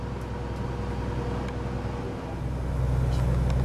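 Steady low drone of a motor cruise ship's engines heard aboard while under way, with a faint steady higher hum over it. The drone grows louder about three seconds in.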